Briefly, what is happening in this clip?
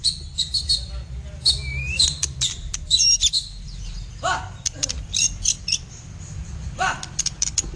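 Songbirds singing a duel, a caged black-tailed white-rumped shama and a sooty-headed bulbul: a rapid run of sharp chirps and clicks, with a few short whistled, gliding notes.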